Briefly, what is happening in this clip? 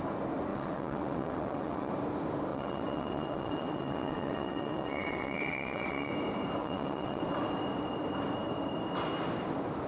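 Metro train running in an underground station.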